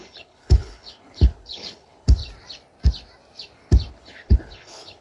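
Two long wooden pestles pounding rice in a mortar, struck in turn: a steady run of heavy thuds about every three-quarters of a second as the grain is crushed into flour.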